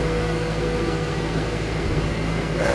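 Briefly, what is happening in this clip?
Diesel engine of heavy earthmoving equipment running steadily at constant speed.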